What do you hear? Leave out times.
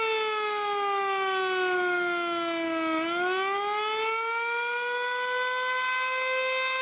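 Sentry 14V-B electromechanical tornado siren winding up from a low pitch to a steady high tone during a siren test.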